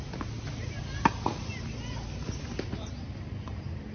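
Tennis ball struck by a racket, with a sharp, loud hit about a second in followed closely by a lighter knock. Fainter hits and bounces follow later in the rally.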